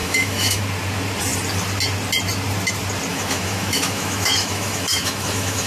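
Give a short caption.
Steel ladle clinking and scraping against a metal kadhai while stirring food frying in it: a dozen or so sharp, irregular clinks.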